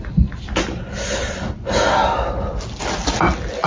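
A person's breathing: two long, hissy breaths, then a few sharp clicks near the end.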